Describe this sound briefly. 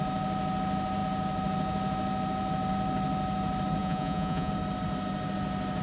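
Helicopter turbine engine running steadily: a constant high whine over a low drone.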